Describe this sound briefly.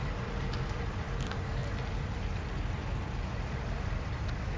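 Slow-moving classic cars driving past at low speed, their engines running with a steady low rumble and a few small clicks.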